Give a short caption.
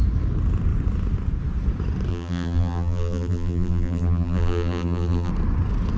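Cat purring steadily while being stroked, close to the microphone.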